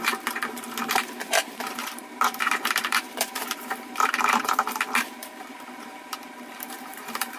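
Hands pulling the paper wrapping off the conductors of a freshly sheathed-back electrical cable and handling the wires in a metal box: irregular rustles and small sharp clicks, busy for about five seconds and then sparser.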